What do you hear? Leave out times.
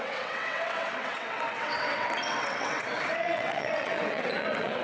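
Basketball game in a gym: a ball bouncing on the hardwood under continuous spectator voices and shouts.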